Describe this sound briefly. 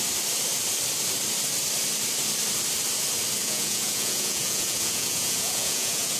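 Plaster spray gun on a Wagner PC 830 screw-pump plastering machine, hissing steadily as compressed air sprays plaster onto a concrete ceiling.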